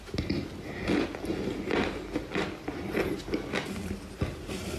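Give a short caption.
Irregular crunching and crackling as dry, crumbly white clay chunks are bitten and chewed, mixed with pieces being broken and crumbled by hand in a bowl.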